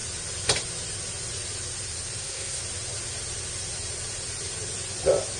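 Electric heat gun running: a steady hiss of blown air. One sharp click comes just under a second in.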